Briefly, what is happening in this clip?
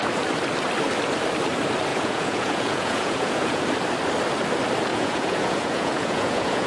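Shallow mountain river rushing over rocks close to the microphone.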